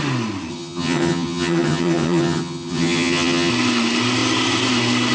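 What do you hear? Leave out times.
Oster countertop blender grinding mint leaves, tomato and raw mango into chutney.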